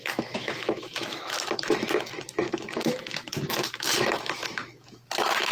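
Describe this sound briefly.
Duct tape crinkling and crackling as it is pressed and wrapped by hand around a power strip.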